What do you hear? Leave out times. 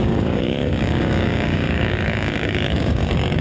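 Motorcycle engines running as a stream of bikes rides past, a continuous low rumble.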